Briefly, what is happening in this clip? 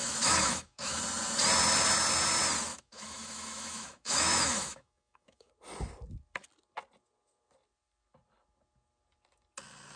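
Cordless drill running in bursts as it bores a small hole through a carved wooden lure body, its motor pitch rising and falling with the trigger. The bursts stop abruptly.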